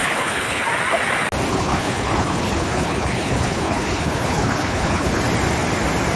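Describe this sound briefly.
Muddy floodwater rushing, a steady noise.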